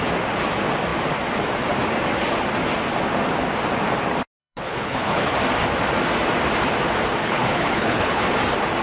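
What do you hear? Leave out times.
Rain falling steadily on trees and a wooden deck, an even hiss that does not change.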